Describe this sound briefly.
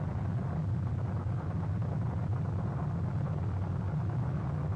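Rocket engine running at launch.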